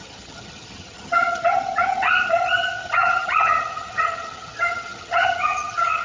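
Hound baying in a quick string of barks, two or three a second, starting about one and a half seconds in: giving tongue while following a hare's trail.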